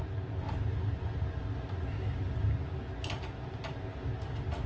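A few light clicks and taps of metal parts being handled and fitted onto an air rifle, the loudest about three seconds in, over a steady low hum.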